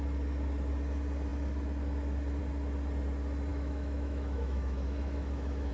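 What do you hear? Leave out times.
Excavator's diesel engine running steadily, a constant low rumble with a steady hum above it.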